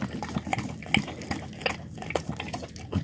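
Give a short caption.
Dog eating from a plastic tub: wet chewing and crunching with many sharp clicks and knocks.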